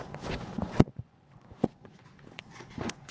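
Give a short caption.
Scattered clicks, knocks and rustling from handling a toy Nerf blaster and a phone while walking, with footsteps on carpet.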